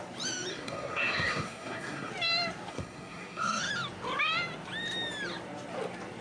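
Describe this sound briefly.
Ragdoll kittens mewing.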